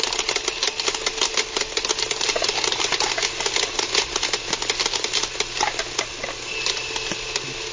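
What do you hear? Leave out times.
A film projector running: a dense, fast mechanical clicking over a steady low hum, with a faint high whine that comes and goes.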